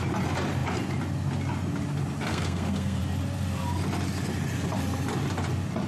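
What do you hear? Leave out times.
LiuGong crawler excavator's diesel engine running steadily under load as the machine digs, with frequent short clanks and scrapes from the bucket and soil.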